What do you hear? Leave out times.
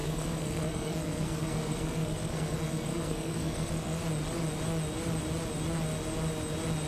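DJI Phantom quadcopter's electric motors and propellers running in flight, a loud, steady hum with its pitch wavering slightly, heard up close from the GoPro mounted on the drone.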